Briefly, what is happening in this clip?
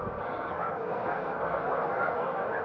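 A flock of waterfowl honking, many calls overlapping into a steady chorus.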